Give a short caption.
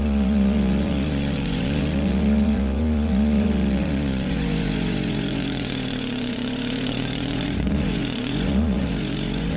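Sundown Audio SA-8 V.3 8-inch subwoofer driven hard open-air on a test bench with a low bass tone, its cone at long excursion. The low hum carries buzzing overtones that slide up and down in pitch, with a rush of noise above.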